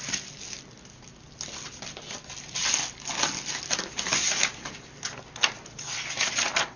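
A yellow padded paper mailer envelope being torn open and handled, crinkling in irregular bursts, louder in the middle, then the sheet of paper inside being pulled out and unfolded.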